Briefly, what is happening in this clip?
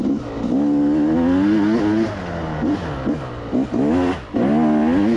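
Yamaha YZ250X two-stroke dirt-bike engine being ridden hard, its pitch climbing and falling constantly with the throttle, with a few brief drops as the throttle is chopped.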